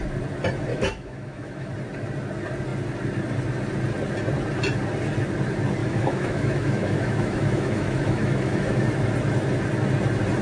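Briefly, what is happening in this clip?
Steady hum of a kitchen range hood exhaust fan.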